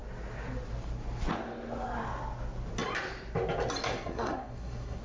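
Sharp clicks and knocks from a chiropractic adjustment of the sacrum, coming about every one and a half seconds over a steady low hum.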